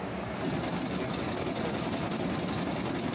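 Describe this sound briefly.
Nut chopping machine running.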